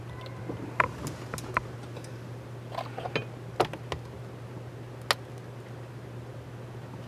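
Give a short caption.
Irregular small plastic clicks and taps as the bridge superstructure of a 1/350 plastic ship model is handled and pressed into place on the flight deck, with a few sharper clicks among softer ones. A steady low hum sits under them.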